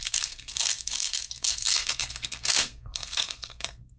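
Foil trading-card pack wrapper being torn open and crinkled by hand, a rapid run of crackles and rustles with the sharpest crinkle about three-quarters of the way through.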